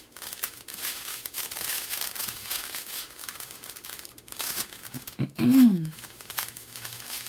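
Clear plastic bags of diamond-painting drills crinkling and rustling as they are handled and shuffled through, with a brief vocal sound about five seconds in.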